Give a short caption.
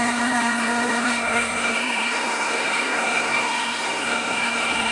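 Electric hand planer running with a steady high motor whine.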